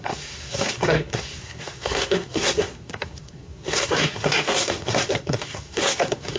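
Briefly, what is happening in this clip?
Hands squeezing, kneading and pulling apart thick slime, giving a dense run of sticky crackles, pops and squelches. The crackling is busiest over the first two-thirds and turns sparser and softer after a change of slime.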